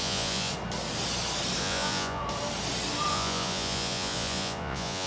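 Airbrush spraying paint in a steady hiss, which breaks off briefly three times.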